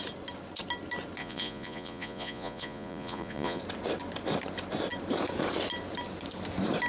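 Eating utensils clinking and knocking against ceramic bowls during a meal: a scatter of short, irregular clinks, some ringing briefly.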